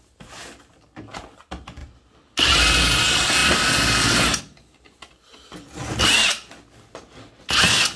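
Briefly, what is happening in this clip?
Parkside cordless impact wrench run in short bursts against a cardboard box.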